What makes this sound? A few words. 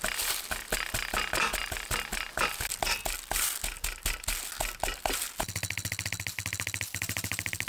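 rooster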